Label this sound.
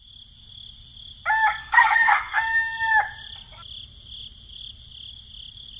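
rooster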